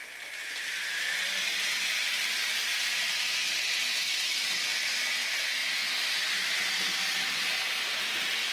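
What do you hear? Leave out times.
Steady loud hiss like escaping steam.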